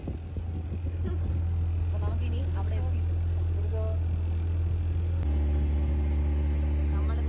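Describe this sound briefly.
Motorboat engine running with a strong, steady low drone under talking.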